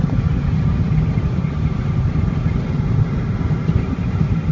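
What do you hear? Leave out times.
Steady low driving rumble of engine and road noise heard inside a pickup truck's cab while under way, with a few faint ticks.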